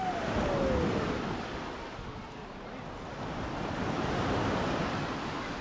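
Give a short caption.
Small waves breaking and washing up a sandy shore.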